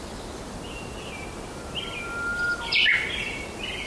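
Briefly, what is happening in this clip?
Small birds chirping in short quick groups of three or four notes over a steady background hiss.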